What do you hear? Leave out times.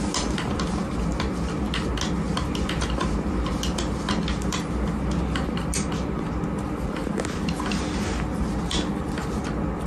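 Scattered light clicks and taps of a screwdriver, screws and housing parts being handled while a small air compressor's cylinder head is taken apart, over a faint steady hum.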